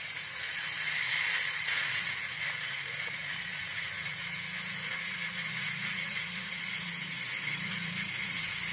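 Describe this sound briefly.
A rotary die grinder running with its bit inside the port of a motorcycle's aluminium cylinder head, porting and polishing it: a dense steady hiss over a low hum.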